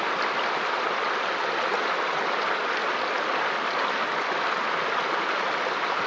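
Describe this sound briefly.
Shallow rocky stream running over stones and small riffles: a steady, even rush of water.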